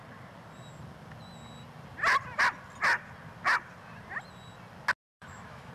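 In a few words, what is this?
dog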